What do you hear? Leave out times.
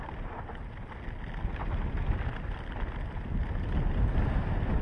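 Wind rushing over a helmet camera's microphone on a mountain bike descending a dirt singletrack, with tyre noise and frequent knocks and rattles from the bike over the bumps.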